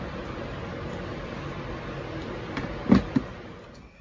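Steady background hiss while a plastic ATV airbox lid is handled, then two sharp clicks about three seconds in, a quarter second apart, as the lid is pressed into place on its tight clips.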